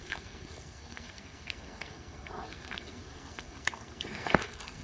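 Small splashes and sloshes of shallow, muddy stream water, a few scattered through, with two sharper splashes near the end.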